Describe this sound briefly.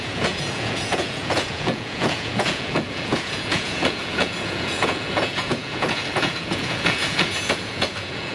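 Romanian 060-EA electric locomotive hauling double-deck passenger coaches past. The running noise builds as the train nears.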